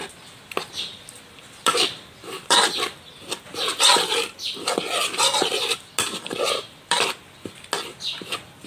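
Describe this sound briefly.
Stainless steel spatula scraping and clinking against a metal wok as it stirs and spreads curry paste frying in coconut cream, a constant run of sharp irregular clicks and scrapes.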